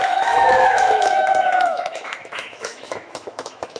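A group of children clapping, with a long high cheer from several voices over the first two seconds; the clapping then thins out and fades toward the end.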